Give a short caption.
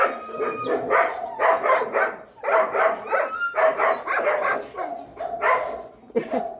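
Dog whining and howling in a string of high, sliding cries, the first falling in pitch.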